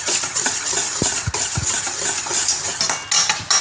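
A kitchen utensil stirring seasoned flour in a metal bowl, scraping through the flour and clinking against the bowl's sides, with a few sharper knocks near the end.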